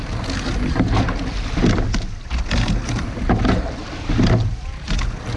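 Sweep-oar rowing shell under way, with the oars working through their strokes in a steady rhythm of about one stroke every two and a half seconds: a clunk and surge at each catch and drive, and water rushing along the hull. Wind rumbles on the microphone underneath.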